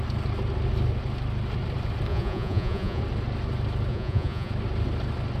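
Wooden fishing boat's engine running steadily at low revs, a constant low rumble.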